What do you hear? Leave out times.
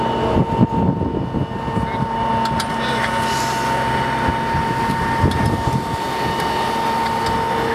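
Fire-truck aerial lift raising its basket.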